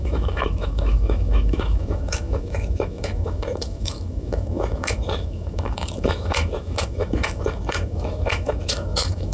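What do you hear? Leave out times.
Close-miked chewing and wet mouth sounds of a person eating rice and green vegetables by hand: many quick sharp clicks and smacks.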